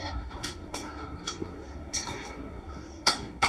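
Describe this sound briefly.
Metal cutlery clinking and scraping on ceramic plates and glass serving bowls during a meal: irregular light clicks.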